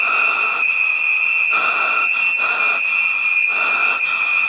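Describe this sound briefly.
Film-trailer soundtrack.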